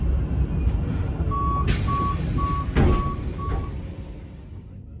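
Door-closing warning beeps on a DSB IR4 electric train: five short high beeps, about two a second. A heavy thump about midway through is a door shutting. Under a steady low rumble, the background hiss dies away near the end as the doors close.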